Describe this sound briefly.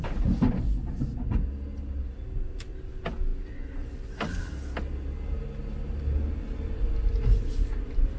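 Car driving slowly, heard from inside the cabin: a steady low engine and tyre rumble.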